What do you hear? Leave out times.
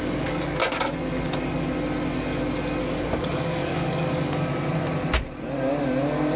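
A vehicle engine idling steadily, with scattered clicks and clanks as cargo straps are undone.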